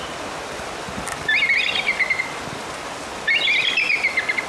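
Two short, high chirping calls, each about a second long and roughly two seconds apart, falling in pitch and ending on a held note.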